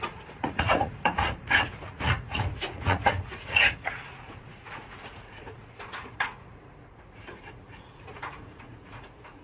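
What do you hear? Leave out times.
Hand plane shaving the edge of a rough wooden beam in runs of short, quick scraping strokes.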